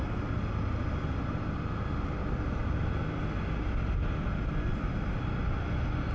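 Self-propelled modular transporter running steadily as it moves slowly under a heavy load, a low rumble with an even hiss over it.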